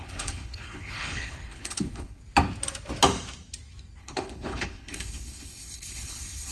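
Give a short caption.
Ratchet and wrench loosening the bolts of a rear wheel-hub bearing: irregular metallic clicks and clinks of the tools on the bolts.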